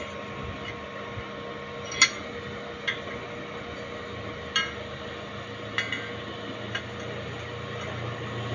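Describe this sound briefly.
Welded steel brackets clinking and knocking against each other as they are handled: a handful of scattered short clinks.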